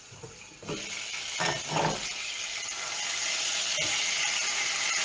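Food sizzling in hot oil in a pan on the stove. The sizzle starts suddenly about a second in and grows louder, with a short clatter of the pan about two seconds in.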